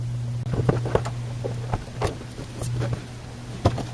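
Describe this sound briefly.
Handling noise.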